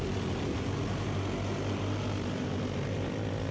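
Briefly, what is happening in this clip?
A pack of racing lawn tractors' small engines running hard, a continuous buzzing drone whose pitch rises and falls as the tractors go through the turn and down the straight.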